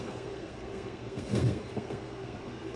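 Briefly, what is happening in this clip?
Irregular thumps and knocks, about a dozen, some in quick pairs, from a box of raw-steel six-link rear suspension parts being unpacked and handled. A steady hum runs underneath.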